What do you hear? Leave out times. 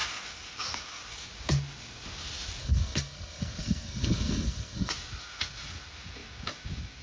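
A hand hoe chopping into soil and a pile of dry straw while digging for earthworms: a few sharp strikes, with a run of dull thuds between them.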